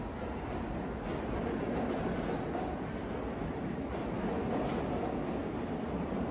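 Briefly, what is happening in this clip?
R46 subway train standing at the platform with a steady low hum.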